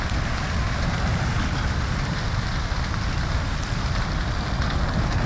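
Vegetation fire burning: a steady crackling hiss over a low rumble.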